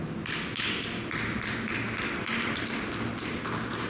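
About ten light, sharp taps and knocks, irregularly spaced, over a low background.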